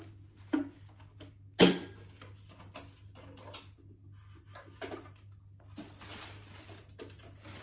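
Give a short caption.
Handling noises.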